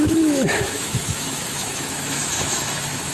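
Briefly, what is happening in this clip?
Light splashing and trickling of water as a hand moves a fish about in a plastic tub.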